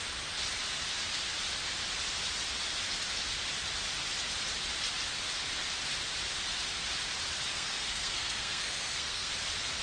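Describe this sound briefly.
Heavy rain pouring steadily onto leaves and foliage, an even hiss with a few faint taps.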